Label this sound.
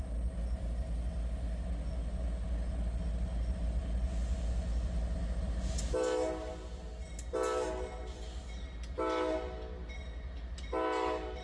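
train horn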